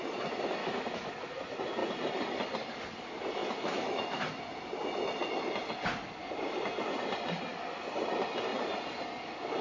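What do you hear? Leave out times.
JR Freight container train's flat wagons passing close by at speed, their wheels clacking over the rail joints in a steady repeating rhythm.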